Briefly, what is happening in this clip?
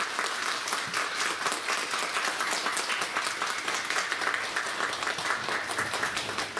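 Audience applause that breaks out suddenly and continues steadily as many hands clap at once.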